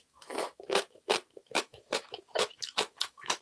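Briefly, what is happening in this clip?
Close-miked eating of ramyun noodles.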